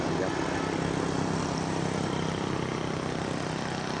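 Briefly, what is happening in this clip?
Shibaura SD4000 tractor's diesel engine running steadily as it tows a trailer loaded with timber.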